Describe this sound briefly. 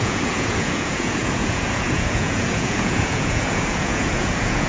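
Steady rush of a shallow rocky stream tumbling over small cascades.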